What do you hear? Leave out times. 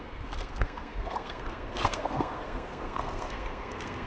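Shallow water sloshing and gurgling, with scattered small clicks and knocks through it.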